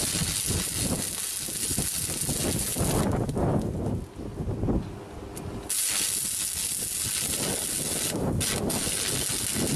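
Stick (arc) welder crackling as a steel plate is welded onto the worn edge of a steel muck spreader body. The crackle drops away for a couple of seconds about three seconds in, then the arc strikes again and it carries on loudly.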